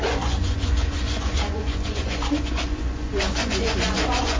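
Paintbrush bristles scratching lightly across a painted surface in short strokes, faint, with a quick run of strokes near the end.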